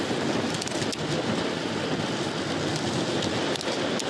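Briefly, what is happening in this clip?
Steady rush of wind over a handlebar-mounted camera microphone, mixed with road bike tyre noise on the road, with a few light clicks.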